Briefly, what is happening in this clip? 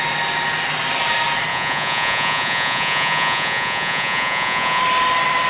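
Hitachi rotary polisher running under load with a denim pad on car paint during a compound leveling pass.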